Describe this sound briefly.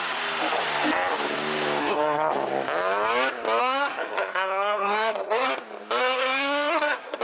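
Rally cars, among them a BMW E36 3 Series, a Mitsubishi Lancer Evolution and an Opel Manta, passing one after another at full throttle. The engines rev hard, their pitch climbing and dropping repeatedly through gear changes and lifts off the throttle.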